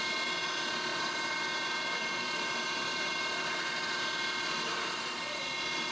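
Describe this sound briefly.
CNC mill spindle running with a small end mill cutting a bearing tang notch into the aluminium main bearing girdle of a Lotus 907 engine.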